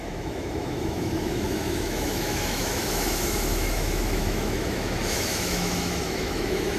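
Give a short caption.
Northern diesel multiple unit running on the track.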